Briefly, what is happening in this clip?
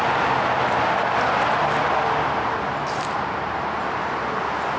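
Steady outdoor background noise, an even rush with no distinct events.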